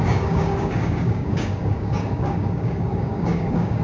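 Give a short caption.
TECO Line streetcar, a replica Birney car, heard from inside the front cab.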